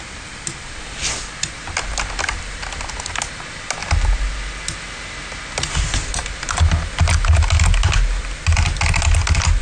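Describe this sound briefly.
Typing on a computer keyboard. A few scattered clicks come first.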